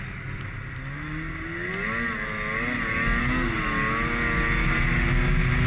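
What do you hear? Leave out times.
Yamaha Nytro snowmobile's four-stroke three-cylinder engine running at speed, its pitch rising and falling with the throttle, over a loud rush of track and wind noise.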